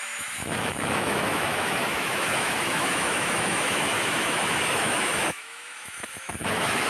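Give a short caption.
Handheld angle grinder with a cut-off disc spinning up with a rising whine and running free.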